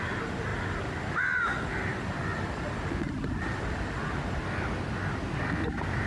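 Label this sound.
crow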